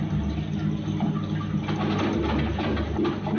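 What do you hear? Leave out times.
Steady running, trickling water over a low steady hum.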